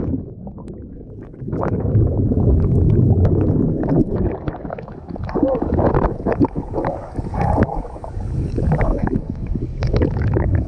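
Sea water churning and bubbling around a camera plunged underwater with a swimmer: a low, muffled rumble full of crackling bubbles, with sloshing as the swimmer bobs at the surface and goes under again.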